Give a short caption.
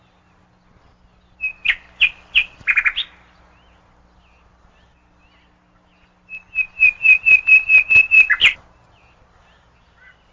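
Songbird singing.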